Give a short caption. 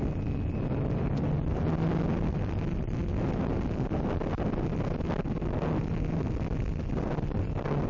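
Loud, steady wind buffeting the microphone of a small RC flying wing in flight, with a faint steady whine beneath it.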